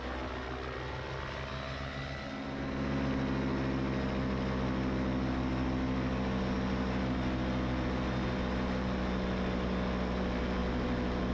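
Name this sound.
paramotor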